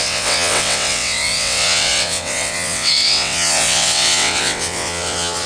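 Toy remote-control Dodge Charger car driving over concrete: its small electric motor and gears whirring and its plastic tyres rolling and rattling on the pavement.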